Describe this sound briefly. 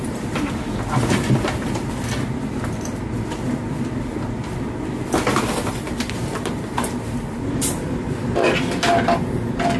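Handling noises from packing a fabric backpack and a plastic water bottle: scattered rustles, clicks and light knocks.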